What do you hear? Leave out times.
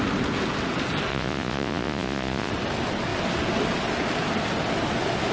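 Steady rain on a city street: a continuous even hiss, mixed with the swish of traffic on the wet road.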